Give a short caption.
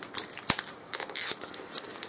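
Plastic shrink-wrap being torn and peeled off a Blu-ray steelbook case, crinkling irregularly.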